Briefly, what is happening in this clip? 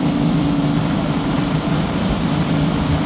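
Fishing boat running at speed: steady engine drone under a loud rush of wind and water.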